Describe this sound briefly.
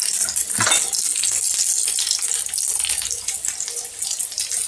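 Sliced onions, garlic and ginger frying in hot oil in a pan: a steady sizzle with irregular crackles and pops.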